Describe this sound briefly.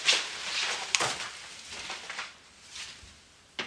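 Irregular knocks, clacks and rustles of a person moving about a small room and handling things at a desk.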